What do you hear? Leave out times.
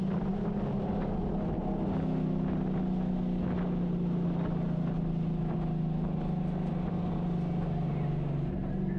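Cabin sound of a 2013 Mustang GT's 5.0-litre V8 under full throttle from a standing start.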